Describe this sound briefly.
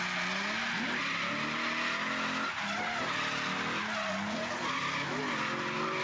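Drift car engine revving up and down again and again as the car slides, over a steady screech of tyres sliding across the pavement.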